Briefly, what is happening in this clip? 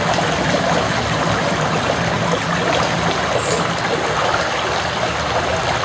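Steady rushing of running water, like a forest stream.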